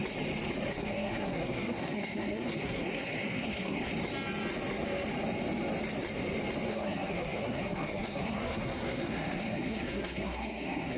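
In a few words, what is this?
train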